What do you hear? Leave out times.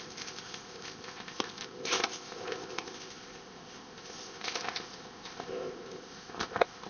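Spice sachet of black pepper crinkling and tearing as it is handled and opened, in scattered short rustles and clicks.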